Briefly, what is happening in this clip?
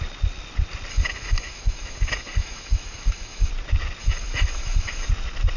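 Nukeproof Mega full-suspension mountain bike ridden down a rough downhill trail, heard through a ride-mounted camera: a rapid, irregular run of low thumps and knocks as the bike and camera jolt over the bumps.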